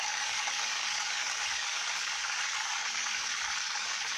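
Hot oil sizzling steadily in a wok around a whole fish frying in it.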